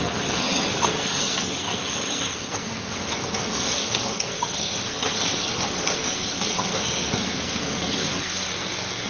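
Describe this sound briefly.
A steady hum from the range with a few light clinks.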